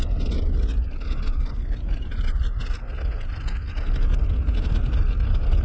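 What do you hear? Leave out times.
Road noise of a Suzuki Jimny heard from inside the cabin as it drives on an unpaved gravel track: a steady low rumble of tyres and engine with a rough, scraping hiss.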